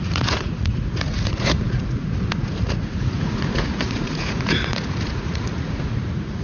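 Small open campfire crackling, with sharp pops scattered irregularly over a steady background hiss, and a few brief rustling bursts.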